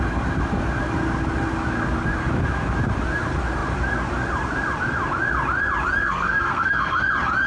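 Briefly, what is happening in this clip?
Emergency vehicle siren over steady traffic noise.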